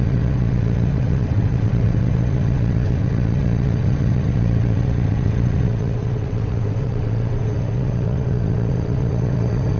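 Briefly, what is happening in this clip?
McLaren 765LT's twin-turbo V8 idling steadily with a deep, even hum. The tone shifts slightly a few times.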